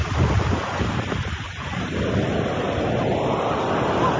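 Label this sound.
ocean waves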